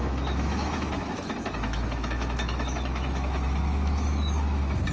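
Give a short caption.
Komatsu D65E crawler bulldozer's diesel engine running under load as it pushes beach sand with its blade, with clicking and clanking from the steel tracks.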